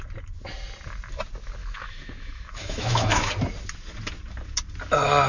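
Rustling and handling noises inside a vehicle cab over a steady low rumble, with a louder rustle about three seconds in and a brief drawn-out groan from a person near the end.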